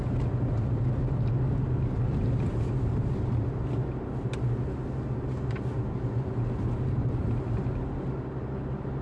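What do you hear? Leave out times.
A car's engine and tyres running on a moving car, heard inside the cabin: a steady low hum over road noise.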